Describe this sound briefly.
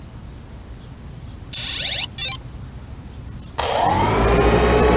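3DR Solo quadcopter on the ground.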